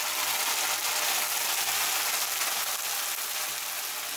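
Onions frying in oil in a kadhai, sizzling steadily, as a wet masala paste is scraped into the hot oil from a steel grinder jar with a metal spatula, with light scraping clicks of metal on metal.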